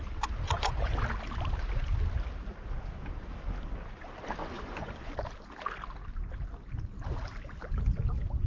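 Water splashing and lapping against a canoe as it is paddled, with wind rumbling on the microphone. Two sharp clicks come about half a second in.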